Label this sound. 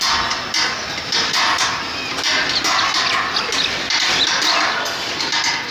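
satellite dish mount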